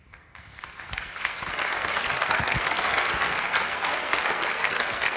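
A large seated audience applauding, building over the first two seconds and then holding steady.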